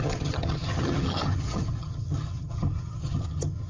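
A crystal-studded knit sneaker being picked up off a shelf and turned over by hand: irregular small clicks, scrapes and rustles, the sharpest right at the start. A steady low hum runs underneath.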